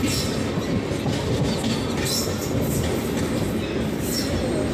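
Indian Railways passenger train running along the line: the steady rumble of the moving coach, with wheels clacking sharply over rail joints several times in the first half.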